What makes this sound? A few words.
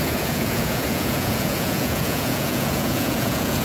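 stream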